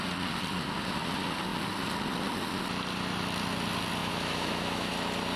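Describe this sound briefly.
Honda iGXV800 V-twin engine of a Stella URS100 tracked remote-controlled rotary mower running hard while the mower cuts through bracken.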